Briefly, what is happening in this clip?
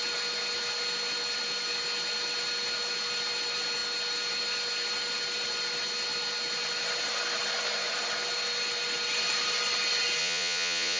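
Metal lathe running, taking the final finishing cut on a round boss turned on a rectangular bar: a steady machine whine with a hiss of the tool cutting.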